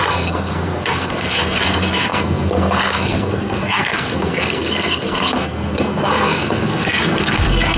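Metal spoon stirring a thick cocoa-and-cream mixture in a stainless steel pot, scraping along the pot's sides and bottom with frequent small clinks of metal on metal. The mixture is thickening toward a dough-like consistency.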